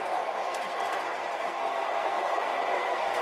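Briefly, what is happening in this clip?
An MTH Proto-Sound 3 O-gauge PCC model streetcar running on MTH RealTrax three-rail track: a steady whir of motor and wheels that slowly grows louder, with a few faint clicks.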